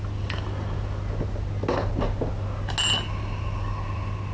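Airsoft gearbox parts and tools handled on a workbench: a knock about one and a half seconds in followed by two small clicks, then a sharp clink about a second later that rings on briefly, over a steady low hum.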